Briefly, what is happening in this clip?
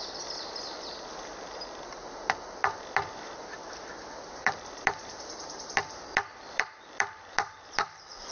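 Hammer striking wood, most likely driving nails.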